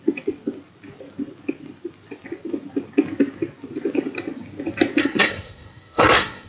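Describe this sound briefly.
Clear plastic waterproof housing of an action camera being handled and fiddled with: a string of small irregular plastic clicks and taps.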